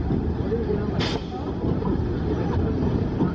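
Whizzer, a Schwarzkopf Speed Racer steel coaster: its train rolling slowly along the track with a steady rumble of wheels, and a brief hiss about a second in. Riders' voices are mixed in.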